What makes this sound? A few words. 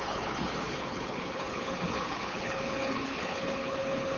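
excavator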